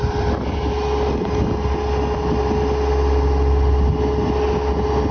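Cat 297C compact track loader's diesel engine running steadily, with a steady whine over the low rumble.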